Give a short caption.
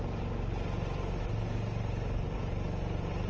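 Suzuki V-Strom 1000 XT's V-twin engine running steadily while riding, heard over continuous wind and road noise.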